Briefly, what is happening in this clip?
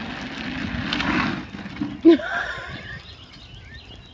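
Hard plastic wheels of a Big Wheel-style trike rolling on asphalt.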